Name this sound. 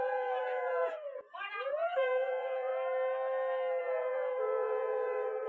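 conch shell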